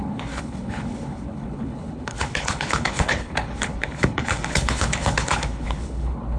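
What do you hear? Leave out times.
A tarot deck being shuffled by hand, cards flicking against each other in quick runs of clicks.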